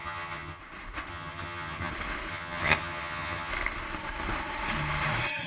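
Wind buffeting the microphone of a bike-mounted camera, over the rumble of a road bike's tyres on the climb, slowly growing louder. One sharp click comes about two and a half seconds in, and the sound changes abruptly near the end.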